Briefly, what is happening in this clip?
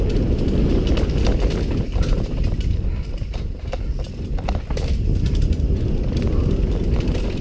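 Downhill mountain bike descending a dirt trail at speed: wind rushing over the helmet-mounted microphone and the tyres rumbling over the dirt, with scattered clicks and rattles from the bike over bumps.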